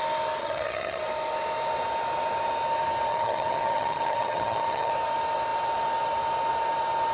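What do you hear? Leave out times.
Allen-Bradley PowerFlex 755 drive running on test after a heatsink temperature fault repair: a steady blowing whir with a constant whine, likely from its heatsink cooling fan.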